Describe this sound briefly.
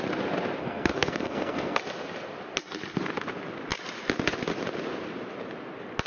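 Fireworks going off in rapid succession: many sharp bangs at irregular intervals over a continuous crackle.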